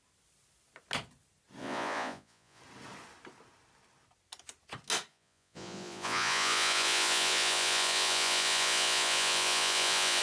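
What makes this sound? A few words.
table saw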